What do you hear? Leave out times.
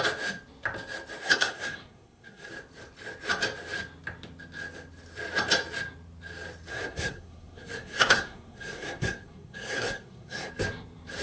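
Brass wire bore brush scrubbing in and out of the chambers of an old revolver cylinder held in a steel vise.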